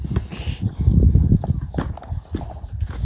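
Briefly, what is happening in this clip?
Handling noises as wooden logs are carried and stacked on a pile: a few sharp knocks of wood.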